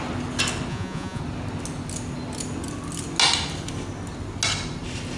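Steel spoon clinking and scraping against a ceramic plate while scooping potato curry: four sharp clinks, the loudest about three seconds in.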